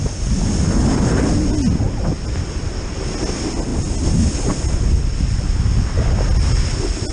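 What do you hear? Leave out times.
Wind buffeting a GoPro's microphone, mixed with the rush and spray of a wakeboard cutting across lake water at speed.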